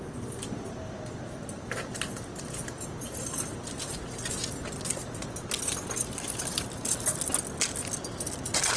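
Irregular small metallic clicks, rattles and scrapes of hands and pliers working on a TV set's control shafts, getting busier toward the end.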